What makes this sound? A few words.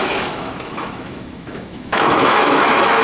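car starter motor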